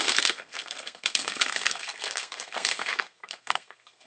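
Glossy plastic toy blind bag crinkling and crackling as it is handled and emptied. The dense crackling dies away just before the end.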